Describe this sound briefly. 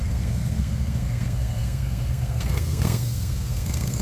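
Harley-Davidson V-twin motorcycle engines running at low speed in a slow line through narrow rock tunnels, a steady loud low rumble.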